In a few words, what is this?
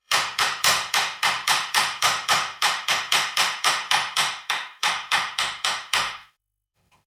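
hammer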